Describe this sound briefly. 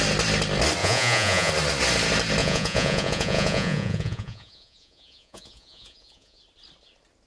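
Stihl MS 881 two-stroke chainsaw with a long 120 cm bar running at full throttle, cutting through a large log.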